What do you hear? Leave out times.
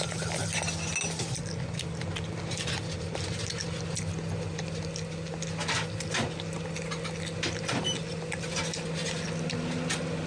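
Close-up eating sounds: chewing, with scattered light clicks and taps of fingers and chopsticks against a plate, over a steady low hum.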